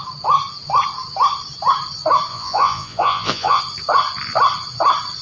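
White-breasted waterhen (ruak-ruak) calling, short harsh notes repeated about twice a second at an even pace, over a steady high drone of insects. A single sharp click about halfway through.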